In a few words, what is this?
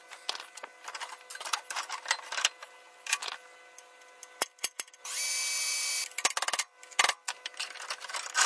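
power drill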